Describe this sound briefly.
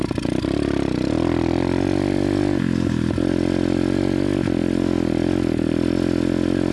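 Pit bike engine running steadily under throttle while being ridden, with a few short drops in the engine note.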